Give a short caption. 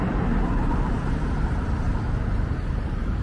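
Steady road traffic on a city street, with cars passing.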